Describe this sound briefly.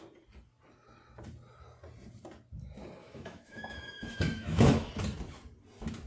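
A door being handled.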